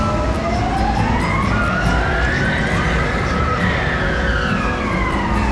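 Siren wail at a fairground ride, slowly rising and falling in pitch: it climbs for about three seconds, sinks again, and starts rising once more near the end. Under it runs a steady loud fairground din.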